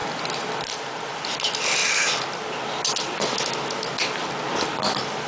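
Scattered plastic clicks and snaps as the joints of a Transformers Megatron action figure are twisted and forced during transformation, louder a few seconds in, with a short soft hiss near two seconds in.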